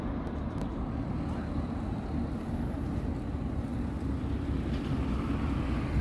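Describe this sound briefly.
Steady low outdoor background rumble with a droning hum beneath it and no distinct events.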